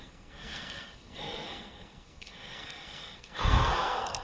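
A person breathing close to the microphone, a few soft breaths about a second apart, with one louder, heavier breath near the end.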